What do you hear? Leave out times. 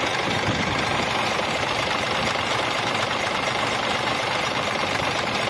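Scania R 450's 13-litre straight-six diesel engine idling steadily, heard close up in the engine compartment.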